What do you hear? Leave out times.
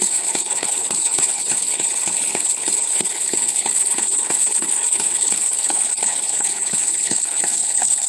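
Home-made miniature four-stroke hit-and-miss engine running with a fast, rapid clatter of firing and valve gear under a steady high whine.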